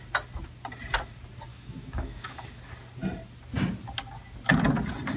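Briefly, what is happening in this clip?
Fingers handling a diecast model police car: scattered light clicks and knocks on the plastic and metal body.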